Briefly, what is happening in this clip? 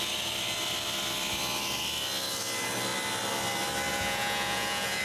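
Table saw ripping a piece of maple lengthwise.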